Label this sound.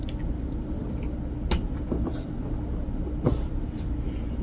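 toy bricks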